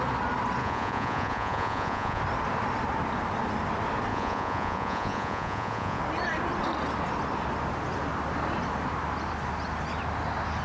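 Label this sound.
outdoor ambience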